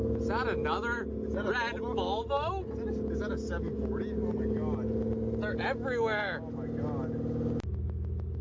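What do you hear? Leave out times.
Volvo red-block four-cylinder engine with a 2.5-inch side-pipe exhaust, heard from inside the car while driving.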